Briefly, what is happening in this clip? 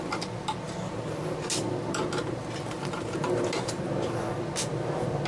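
Irregular clicks and taps of a screwdriver and gloved hands working on the metal side frame and plastic parts of a partly stripped colour laser printer.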